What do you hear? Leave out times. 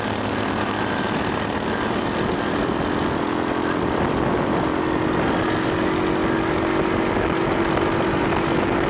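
Off-road buggy engine running as the vehicle pulls away and drives along a gravel road.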